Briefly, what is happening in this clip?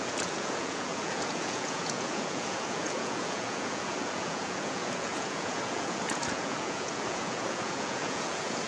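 Steady rush of flowing river water.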